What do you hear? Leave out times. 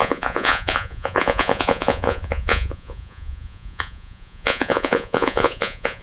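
Metal spoon stirring a liquid mix of body wash and soap in a plastic bucket: quick, irregular clicks and scrapes of the spoon against the bucket.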